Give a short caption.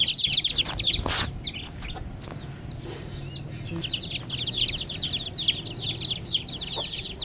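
A flock of month-old Aseel chicks peeping, many high chirps that fall in pitch and overlap continuously.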